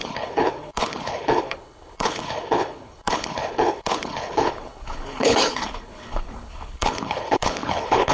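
Semi-automatic pistol shots, seven sharp reports spaced about a second apart with a longer pause before the last two, each followed by a short echo.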